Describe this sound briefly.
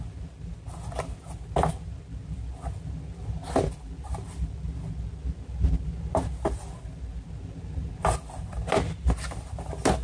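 Small cardboard box handled by hand: irregular light knocks and clicks as it is turned over and set down on a wooden tabletop, with fingers rubbing the cardboard.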